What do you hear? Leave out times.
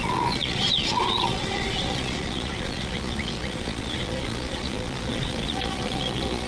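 Wild birds calling.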